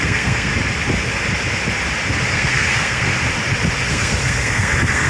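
Steady wind rush on the microphone with road rumble from a car driving at speed.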